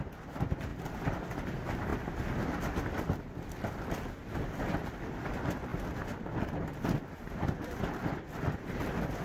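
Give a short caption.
Strong gusting wind, 40 to 60 mph, buffeting the microphone and rattling and flapping the storm-damaged polyethylene sheeting of a greenhouse roof, a loud continuous roar broken by irregular crackles.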